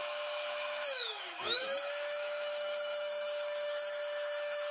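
O2 Hurricane rechargeable canless air duster, its electric motor and fan running at full speed with a steady high whine. About a second in it is switched off and winds down, then it spins back up about half a second later and runs steadily again.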